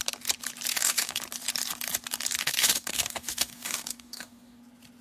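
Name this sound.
card pack wrapper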